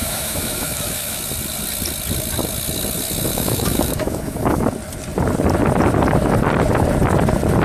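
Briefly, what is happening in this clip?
Wind noise on a bike-mounted camera's microphone, with tyre noise from a road bike riding in a bunch.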